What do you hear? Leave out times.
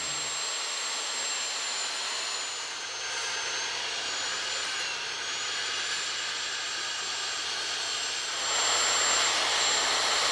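Magnetic-base drill with an annular cutter boring through steel plate: the electric motor runs steadily with a thin high whine over the cutting noise.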